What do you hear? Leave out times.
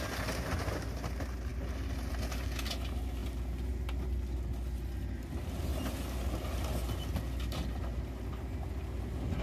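Hydraulic excavator tearing apart a motorhome: irregular crunching, cracking and splintering of the RV's wood framing and siding over the steady drone of the excavator's diesel engine, with a few louder bangs scattered through.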